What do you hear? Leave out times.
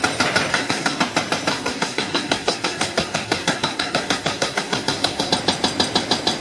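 Hydraulic rock breaker on a Volvo excavator hammering rock in rapid, even blows, over the excavator's running engine.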